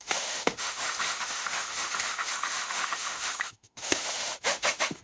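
Unpeeled garlic cloves being rubbed by hand in a steel tray, their dry papery skins rustling and the cloves scraping over the metal as the skins come loose. The rubbing is continuous for about three and a half seconds, then, after a short pause, turns into a run of shorter separate strokes.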